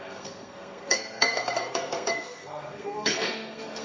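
Glassware and metal bar tools clinking as a cocktail is made. A sharp clink with a ringing note about a second in is followed by a quick run of clinks, and there is another clatter near the end.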